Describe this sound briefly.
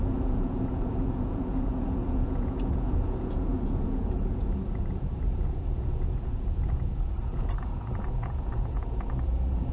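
Cab noise of a motorhome on the move: a steady low engine and road rumble.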